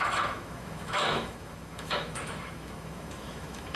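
Hand tools knocking and scraping on the metal fittings of a change-ringing bell during installation: a handful of short clanks, the loudest about a second in.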